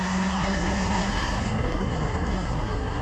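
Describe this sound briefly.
1-litre stock car engine running hard, heard from inside the stripped cabin. The engine note climbs slowly in pitch under throttle.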